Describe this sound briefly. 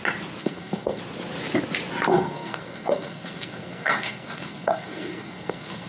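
A puppy playing with an adult dog, pouncing on and mouthing at its face.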